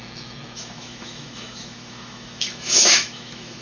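A Yongnuo YN-560 II speedlite's capacitor charging with a high whine that rises in pitch and stops within the first second as the flash finishes recycling. About three seconds in there is a short, loud, breathy burst from a person.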